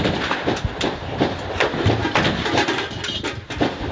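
An irregular run of sharp cracks and knocks, roughly three a second, over a noisy background.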